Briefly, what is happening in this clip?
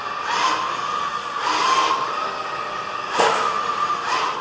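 Neato Botvac robot vacuum's drive motors whining steadily as it rolls across carpet, the pitch dipping briefly several times as it slows or turns.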